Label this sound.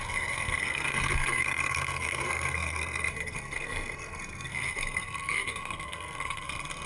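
snowmobile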